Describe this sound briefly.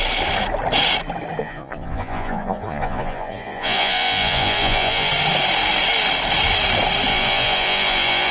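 Hydraulic chainsaw, fed about 4 gallons per minute of oil, running underwater and cutting through a wooden timber: a steady, loud whine.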